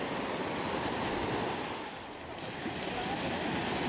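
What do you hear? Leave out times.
Small Gulf surf breaking and washing up onto a sandy beach.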